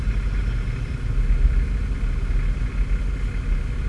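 Nissan Patrol's engine idling, a steady low rumble heard from inside the cabin.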